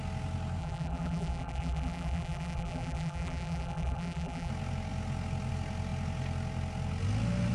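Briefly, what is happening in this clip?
An engine runs steadily nearby.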